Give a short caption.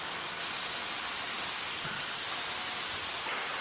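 Steady, loud hiss of industrial plant noise with no breaks, with a faint whine underneath that wavers up and down in pitch.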